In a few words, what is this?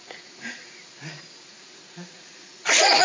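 child laughter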